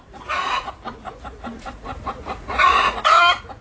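Chickens clucking, then a rooster crows, loudest about three seconds in.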